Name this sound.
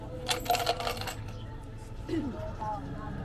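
metal clinking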